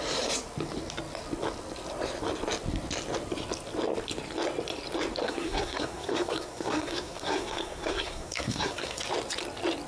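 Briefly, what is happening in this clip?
A person chewing mouthfuls of boiled yam with leafy vegetable sauce close to the microphone: quick, irregular wet mouth clicks and smacks, with now and then a louder bite.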